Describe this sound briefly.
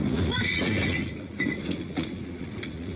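Loud, harsh, distorted soundtrack of a played prank video.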